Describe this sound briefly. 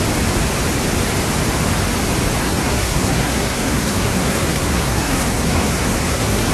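A river in flood after heavy rain, rushing over a rocky waterfall cascade as a loud, steady wash of white water.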